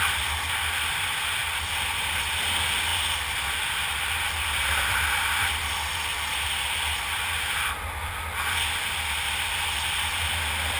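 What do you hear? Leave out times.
Steady wind rushing over a helmet-mounted camera's microphone during parachute canopy flight, a deep buffeting rumble with a hiss above it that swells and eases gently.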